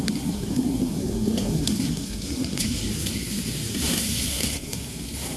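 Food sizzling on a barbecue grill over a steady low rumble, with a few faint clicks and a brief louder hiss about four seconds in.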